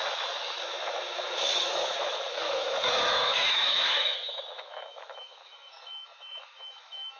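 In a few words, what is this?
drilling rig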